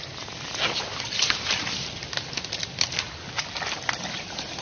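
Dry dead twigs and brush rustling and crackling in quick, irregular snaps as the pile is pulled apart and trodden on.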